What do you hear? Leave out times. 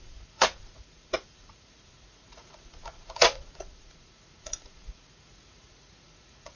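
Plastic retaining clips of an Asus all-in-one computer's casing snapping loose as the cover is pried apart by hand and with a plastic pry tool. Faint scraping and handling come first.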